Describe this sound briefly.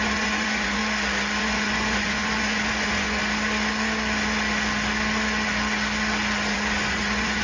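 Electric countertop blender running at steady speed, its motor humming at a constant pitch while it purées a red liquid in the jar.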